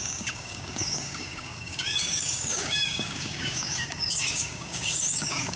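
Wild birds chirping: short, high, quick up-and-down notes scattered through, over a steady low outdoor hum and a thin steady high tone.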